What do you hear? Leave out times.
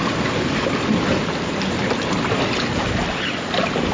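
Water sloshing and lapping against an aluminium jon boat's hull.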